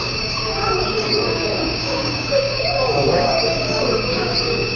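Exhibit room tone: distant people's voices murmuring indistinctly over a steady electrical hum and two steady high tones, with a short high chirp every second or so.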